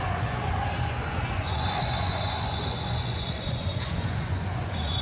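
Basketball game sounds: a ball bouncing on the court amid the busy noise of players and spectators' voices.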